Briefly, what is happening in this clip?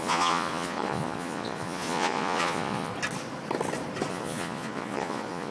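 Tennis ball struck by rackets in a groundstroke rally on a hard court.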